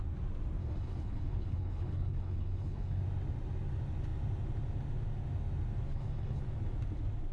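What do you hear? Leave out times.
Fully loaded Western Star dump truck's diesel engine running while driving, heard inside the cab: a steady low drone whose pitch shifts several times as the truck changes speed, with a few faint clicks.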